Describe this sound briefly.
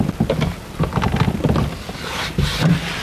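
Light knocks, taps and scuffs of a Mk2 Ford Escort's vinyl dash trim panel being pressed into place on the dashboard by hand.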